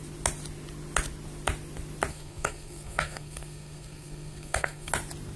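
Silicone pop-it fidget toy's bubbles being pushed through one at a time with a finger: a series of sharp little pops, about one every half second, with a pause of over a second in the middle and a quick pair near the end.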